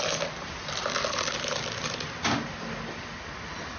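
Thick blended tomato purée pouring from a steel pot into a fine mesh strainer: faint wet splatting and small crackles, with a soft knock about two and a half seconds in.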